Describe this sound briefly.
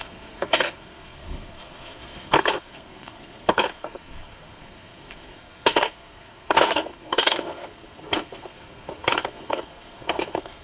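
Wooden sticks of a Kongming lock burr puzzle clacking against each other and knocked down onto a wooden table as the puzzle is handled piece by piece.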